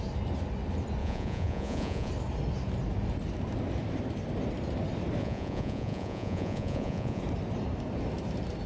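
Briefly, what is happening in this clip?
Steady rumble of an LHB passenger coach running at speed, its wheels rolling on the rails with some clatter from the track.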